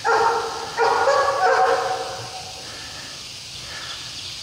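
A dog giving three short, pitched calls in quick succession in the first two seconds, then quieter outdoor background.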